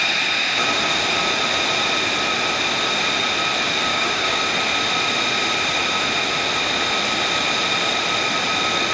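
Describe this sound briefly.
F-35B Lightning II fighter jets running on the ground at idle: a steady high whine made of several held tones over a rushing hiss.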